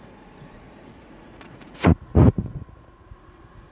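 Two loud handling knocks in quick succession about two seconds in, after quiet room tone: the camera or the action figures being moved on the table.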